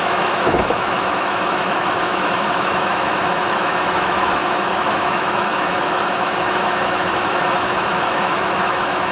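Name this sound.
drain cleaning machine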